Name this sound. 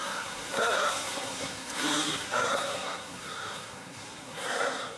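human voice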